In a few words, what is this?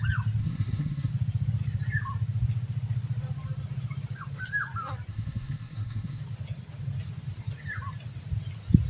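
vehicle engine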